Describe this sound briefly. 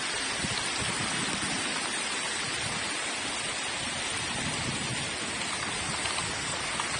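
Heavy rain pouring down in a steady hiss on the wet road and ground.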